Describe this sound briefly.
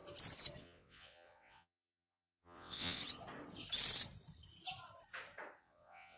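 A caged female white-eye (pleci) in breeding condition calling.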